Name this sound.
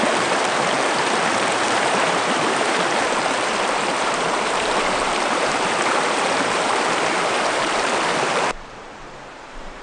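stream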